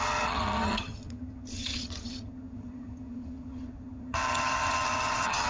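Small cordless airbrush compressor running with a steady buzzing whine, with air hissing from the airbrush. It drops away about half a second in and comes back about three seconds later.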